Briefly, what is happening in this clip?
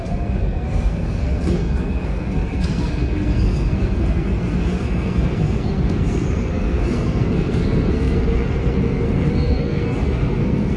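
Seoul Metro Line 2 subway train running, heard from inside the car: a steady rumble of wheels on track.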